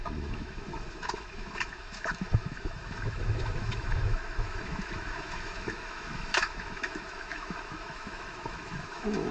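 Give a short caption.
Underwater sound inside a pool during an underwater hockey game: a steady hiss and hum.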